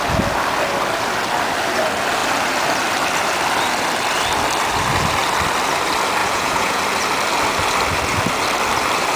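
Steady rush of running water, with gusts of wind rumbling on the microphone now and then.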